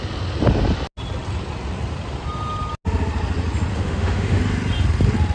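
Road traffic with motorbikes, scooters and cars running past, in a string of short takes that break off briefly about a second in and again about three seconds in. A short high beep sounds near the middle.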